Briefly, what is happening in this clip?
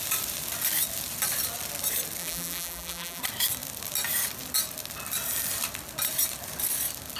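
Garlic rice with egg frying on a flat steel teppanyaki griddle: steel spatulas scrape and click against the plate as the rice is chopped and stirred, over a steady sizzle.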